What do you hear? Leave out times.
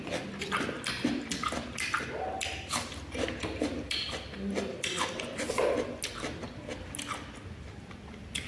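Close-up chewing and mouth sounds of a person eating by hand from a plate, with irregular small clicks and smacks throughout.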